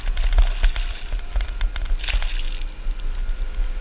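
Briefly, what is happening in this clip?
Water sloshing and trickling around a plastic kayak.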